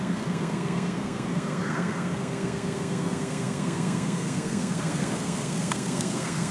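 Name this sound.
hum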